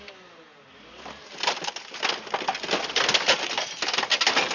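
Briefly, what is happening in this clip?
A scrap car's engine being ripped out by SAS Scorpion engine puller forks.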